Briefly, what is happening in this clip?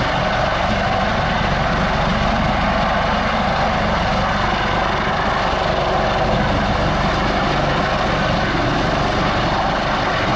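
Eurocopter AS365 N3+ Dauphin twin-turbine helicopter in a low hover, its main rotor and Fenestron ducted tail fan running at a steady, loud level with a constant tonal whine over the rotor noise.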